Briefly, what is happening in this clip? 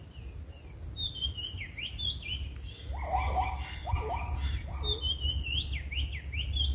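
Wild birds singing faintly in trees.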